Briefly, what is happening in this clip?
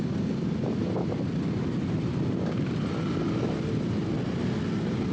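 A large group of motorcycles riding slowly past, many engines running together in a steady mixed rumble.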